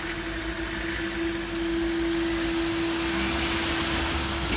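Level crossing barrier's power unit whining at one steady pitch as the boom rises, cutting off suddenly near the end as the boom reaches the upright, followed by a couple of sharp clicks.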